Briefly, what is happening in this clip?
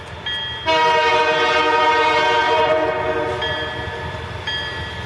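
Diesel locomotive air horn on a Canadian Pacific SD40-2 sounding four loud multi-tone blasts.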